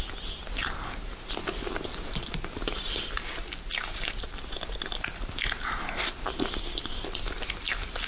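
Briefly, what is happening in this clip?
Close-miked eating of a cream-topped mousse cake: a spoon scooping the soft cake, and chewing with many irregular sharp clicks and smacks.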